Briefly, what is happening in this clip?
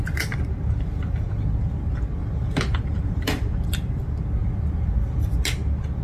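Scattered sharp clicks and taps of a plastic spoon and plastic containers being handled on a foil tray, about eight in all, over a steady low hum.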